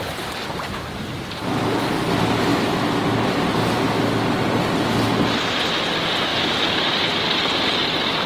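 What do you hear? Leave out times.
Wind and water rushing past a sailing catamaran.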